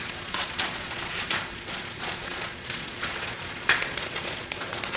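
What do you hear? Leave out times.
Clear plastic vacuum-bag film crinkling in short, irregular crackles as it is worked by hand away from a foam wing.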